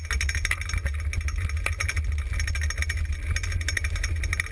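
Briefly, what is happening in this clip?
Steady wind rush on a rig-mounted camera's microphone, with the rattle and rumble of a dryland dog-sled rig rolling fast over a dirt trail.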